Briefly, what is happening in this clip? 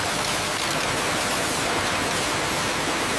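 Steady, even hiss of bottling-line factory ambience over the conveyors and filling heads, with faint scattered ticks.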